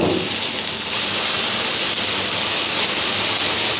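Veal sweetbread fillets sizzling in oil in a non-stick frying pan: a steady crackling hiss with a few faint pops. A brief low sound comes just after the start.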